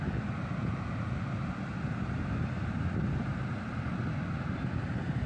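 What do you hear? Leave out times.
Paulinskill River in flood spilling over the low Paulina Dam and rushing fast below it: a steady, loud rush of falling and churning water.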